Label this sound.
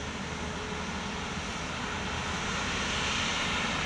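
jet engine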